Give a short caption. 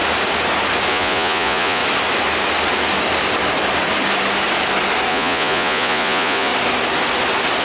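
Inside the lower deck of an Alexander Dennis Enviro400 double-decker bus on the move: a steady, loud rush of air conditioning over the engine's drone, whose pitch shifts slowly as the bus drives.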